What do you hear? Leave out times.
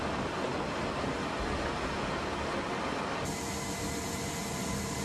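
Steady mechanical rushing noise inside a C-17 Globemaster's cargo hold, with no separate knocks or rhythm.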